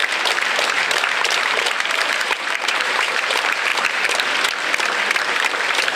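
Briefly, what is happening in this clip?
Audience applauding, a dense, steady clapping that neither builds nor fades.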